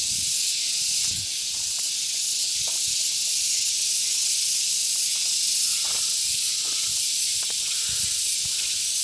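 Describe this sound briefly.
Cicadas buzzing in a steady, high, hissing chorus that never lets up. Irregular low rumbles come and go on the microphone underneath.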